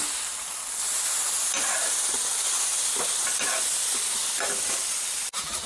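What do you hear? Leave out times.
Strips of thick-cut bacon sizzling on a hot flattop griddle at about 380 degrees.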